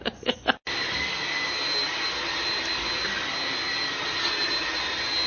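A woman laughing in short bursts for about a second. Then a Hoover ONEPWR Blade+ cordless stick vacuum runs steadily: a rush of air with a thin high motor whine over it.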